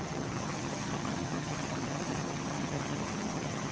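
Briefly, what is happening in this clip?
Steady rush of a mountain creek flowing over rocks in a small cascade.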